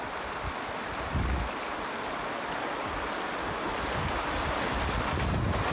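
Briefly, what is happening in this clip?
Shallow river water rushing and rippling over stones, with wind buffeting the microphone.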